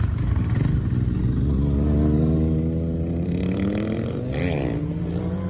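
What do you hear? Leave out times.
Sport motorcycle engine running hard, its pitch climbing steadily as it accelerates.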